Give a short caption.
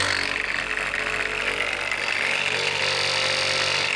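Rubi Triller electric tile vibrator running with a steady mechanical hum while the machine is lifted and tilted off the tile.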